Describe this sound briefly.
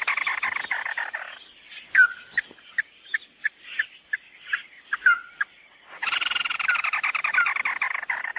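Crakes (tikusan mata merah, male and female) calling.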